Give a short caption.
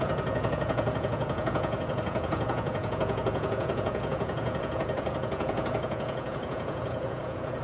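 Bridgeport milling machine running a fly cutter across the cast-iron differential housing of a Dana 60 axle.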